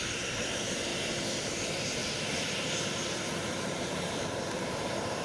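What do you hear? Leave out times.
Boeing 737-800's CFM56 jet engines running at low power on the ground, a loud steady rush.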